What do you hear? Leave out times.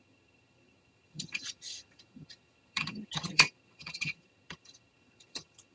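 Scattered clicks, taps and short rustles of hands picking at and peeling a roll of double-sided adhesive tape and its liner over paper on a cutting mat.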